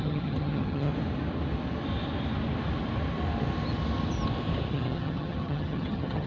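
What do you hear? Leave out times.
Steady road and engine noise heard from inside a moving car.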